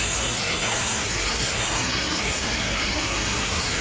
Berlin Dresdener Str, Waldemarstr. - starlings on construction cranes
starlings on construction cranes. a bunch of new appartment houses have been built here recently. former berlin wall area, they call it now engelshöfe.
Berlin, Deutschland